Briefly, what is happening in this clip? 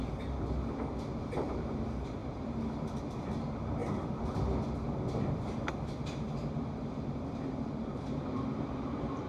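London Overground Class 710 electric multiple unit running along the line: a steady rumble of wheels on rail with a low hum, broken by a few faint clicks.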